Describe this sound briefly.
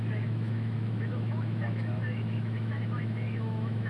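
Steady low drone of an aircraft's engines heard from inside the cabin, with faint voices murmuring in the background.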